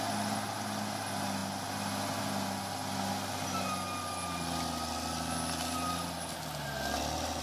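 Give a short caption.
CAT D6R XL crawler bulldozer's diesel engine running hard while dozing soil.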